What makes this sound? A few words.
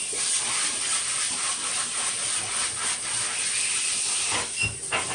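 frying pan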